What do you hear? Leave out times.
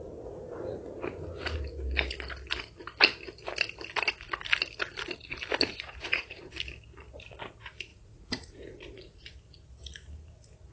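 Close-up chewing of sticky, chewy Korean spicy rice cakes (tteokbokki): a run of short wet clicks and smacks from the mouth.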